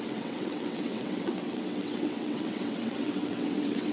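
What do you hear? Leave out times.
Paintbrush scrubbing white paint across wooden dresser drawer fronts: a steady scratchy brushing with a few light clicks.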